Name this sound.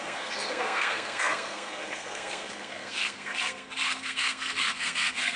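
snail shells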